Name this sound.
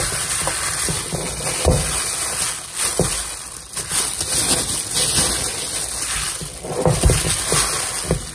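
frying pan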